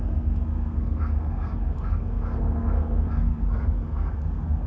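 A bird calls a quick run of about eight harsh, evenly spaced notes, roughly two or three a second, over a steady low rumble and hum.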